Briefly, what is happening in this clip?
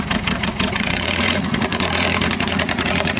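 International Harvester 584 tractor engine running steadily at low speed after a cold start, its firing pulses heard close to the vertical exhaust stack.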